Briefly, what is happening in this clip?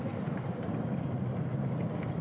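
Club Car Precedent electric golf cart driving along a paved street: a steady drone from its drive motor and tyres, with rattles and clicks from the cart's body and wind on the microphone.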